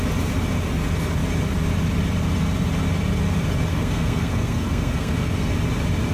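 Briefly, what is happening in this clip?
A steady low rumble with a faint hum, unchanging throughout, with no distinct events.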